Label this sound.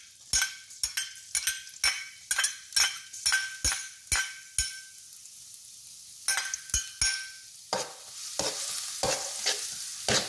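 wok stir-frying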